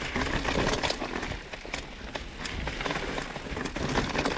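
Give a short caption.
Mountain bike riding over a dirt and rock trail: tyres running on the ground with steady rumble and frequent rattles and knocks from the bike over rough terrain.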